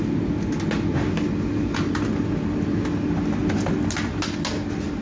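Steady low hum of kitchen equipment, with about ten light clicks and taps scattered through it as long chopsticks and a plastic herb container are handled.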